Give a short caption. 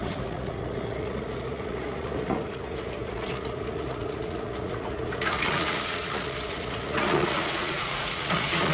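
Electric cow-dung powdering machine running with a steady motor hum.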